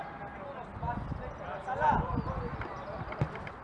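Sounds of a small-sided football game on artificial turf: players' voices calling out, and a couple of dull thuds of the ball being kicked, about two seconds in and again near the end.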